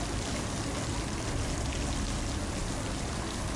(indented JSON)
{
  "title": "Fountain, Zoetermeer",
  "date": "2010-10-13 16:48:00",
  "description": "Fountain next to an office building during sound walk",
  "latitude": "52.06",
  "longitude": "4.49",
  "timezone": "Europe/Berlin"
}